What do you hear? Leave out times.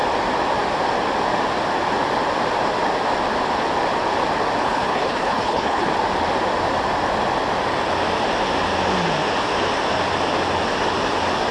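Water pouring over a low dam spillway, a steady rush of falling and churning water.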